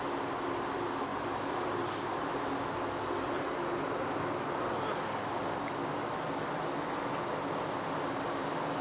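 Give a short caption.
Steady rushing noise with a low machinery hum underneath, unchanging throughout.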